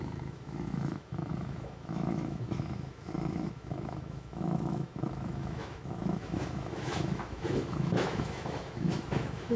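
A ginger cat purring steadily while being stroked, a low rumble that swells and eases with each breath, roughly once a second.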